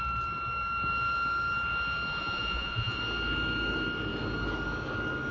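Boeing B-17 Flying Fortress's four Wright Cyclone radial engines droning steadily as the bomber makes a low pass. A steady high-pitched whine sits above the engine sound.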